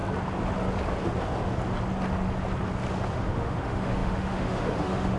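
Outboard boat engines idling as a steady low drone, with wind buffeting the microphone and choppy waves washing.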